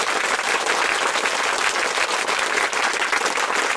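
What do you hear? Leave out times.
Crowd applause, many hands clapping densely.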